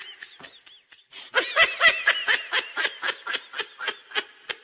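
A person laughing in rapid, high-pitched pulses, about six or seven a second. The laughter breaks off briefly about a second in, then resumes and trails off near the end.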